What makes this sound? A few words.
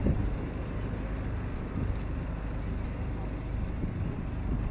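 fireworks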